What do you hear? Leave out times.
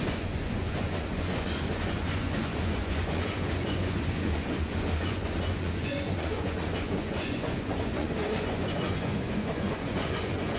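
Freight cars, boxcars and covered hoppers, rolling past close by on steel rails: a steady rumble of wheels on track.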